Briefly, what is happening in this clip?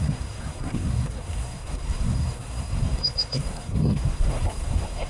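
Wind buffeting a rocket-mounted camera's microphone in uneven gusts.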